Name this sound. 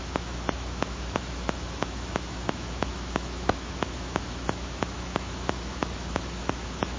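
ticking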